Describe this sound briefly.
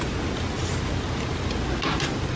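Photocards being handled and set down on a table: a few light taps and clicks over quiet room tone.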